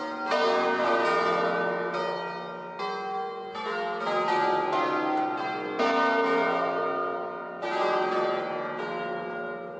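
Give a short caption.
A peal of eight bronze church bells in B-flat, cast by Mazzola of Valduggia in 1882, swinging full circle and ringing continuously.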